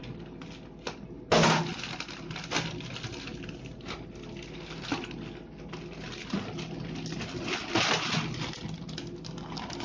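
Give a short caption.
Clear plastic fish bag crinkling and rustling as its rubber-banded neck is worked open by hand.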